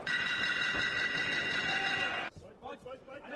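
A ringside end-of-fight signal: a steady, high-pitched ringing tone for about two seconds as the referee stops the bout after a knockout, cut off abruptly.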